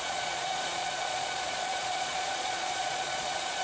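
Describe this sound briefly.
HPE ProLiant DL380p Gen8 server's cooling fans running steadily at high speed, a rush of air with a steady whine, during a long power-on self-test after a RAM change, which the owner puts down to the memory repopulating.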